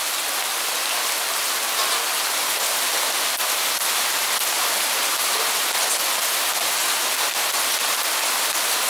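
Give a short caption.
Light rain falling steadily: an even hiss with many small, sharp drop ticks scattered through it.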